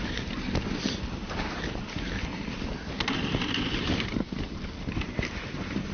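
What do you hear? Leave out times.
Dogsled running over a snow trail behind a dog team: a steady rumble and hiss from the runners on the snow, with scattered short clicks and knocks.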